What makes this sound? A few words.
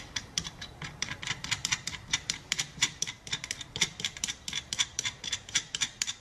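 ratchet wrench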